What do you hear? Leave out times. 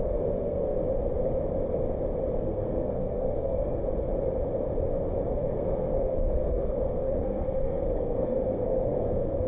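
Whitewater rapids rushing steadily as the river pours over rock ledges and churns below: a loud, even wash of water noise with a low rumble beneath.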